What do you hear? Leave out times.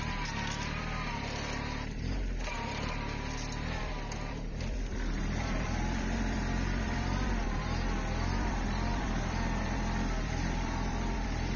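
Kubota A211 narrow tractor's three-cylinder diesel engine running steadily as the tractor drives along, pulling a tine cultivator, heard close from the driver's seat.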